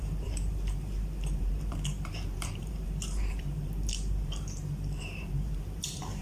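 A person chewing and eating close to the microphone, with many small irregular mouth clicks and smacks and light taps of a plastic spoon in a plastic food tray, over a steady low hum.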